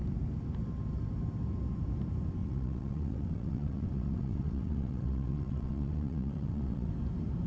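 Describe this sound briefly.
Airbus A350-900 cabin noise: the steady low rumble of the engines and rushing airflow heard from an economy seat in flight.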